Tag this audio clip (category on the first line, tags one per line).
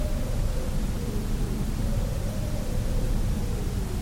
Soundscapes > Nature
artistic-intervention
weather-data
phenological-recording